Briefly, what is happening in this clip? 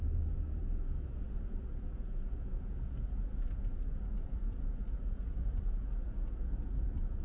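Car driving on a wet road, heard from inside the cabin.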